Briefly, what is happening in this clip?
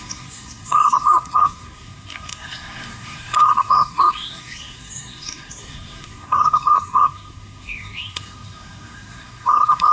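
Zebra dove cooing.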